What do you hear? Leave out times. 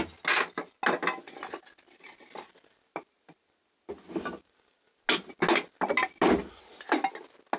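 MTech fixed-blade knife shaving curls down a wooden stick to make a feather stick.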